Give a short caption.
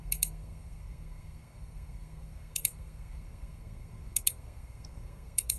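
Computer mouse clicking.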